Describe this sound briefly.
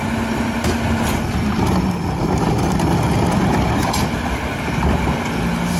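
McNeilus rear-loader garbage truck running while its cart tipper dumps a blue recycling cart into the hopper, with a steady engine and hydraulic rumble. A few clanks from the cart and the falling recyclables come through.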